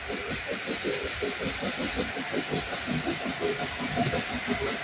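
Three-cylinder LNER A4 Pacific steam locomotive No. 4498 working a passenger train, its exhaust beats coming in a quick, even rhythm over a steady hiss and growing louder as it approaches.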